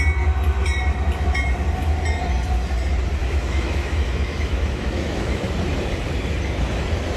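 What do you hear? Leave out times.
Norfolk Southern freight train approaching and passing close by.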